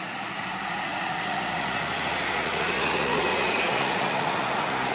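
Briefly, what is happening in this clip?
A motor vehicle going past.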